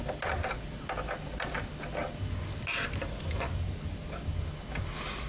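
Fingers working at an irrigation controller's terminal block to remove the jumper from the sensor terminals: a scatter of small plastic clicks and taps in the first three seconds, then a soft rustle near the end.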